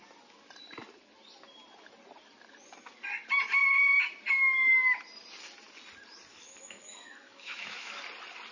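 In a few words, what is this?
rooster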